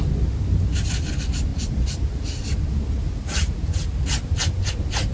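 Watercolour brush stroking across textured watercolour paper while blending wet paint. It makes a run of faint, short swishes that start about a second in and come several a second.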